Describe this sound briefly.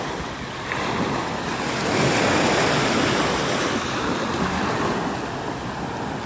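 Small waves breaking at the water's edge and washing up the sand.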